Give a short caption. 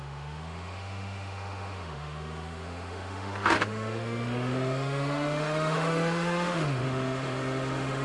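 Sport motorcycle engine pulling away and accelerating.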